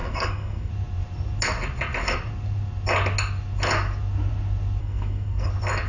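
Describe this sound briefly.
Scattered sharp metal-on-metal clinks as a steel R8 collet is slid in and out of a Bridgeport milling machine spindle and an Allen wrench adjusts the collet alignment set screw. The collet is being tested for fit against the new screw. A low steady hum runs underneath.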